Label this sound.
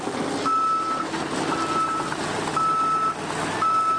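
reversing alarm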